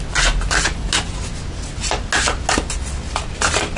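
A deck of oracle cards being shuffled by hand: a quiet, irregular run of short card clicks and slaps, some in quick pairs.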